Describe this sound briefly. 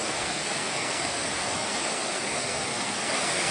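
Steady rushing hiss of a narrow waterfall falling into a plunge pool, with slight jumps in loudness a few times.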